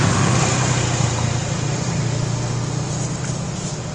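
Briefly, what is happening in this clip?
Metal tools clinking against the scooter's CVT cover parts during reassembly.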